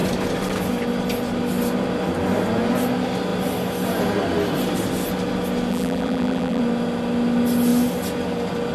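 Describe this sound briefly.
Volvo EC380D excavator's diesel engine and hydraulics working, heard from inside the cab.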